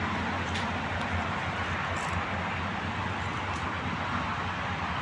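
Steady rushing noise of road traffic, with a low hum underneath and no single vehicle standing out.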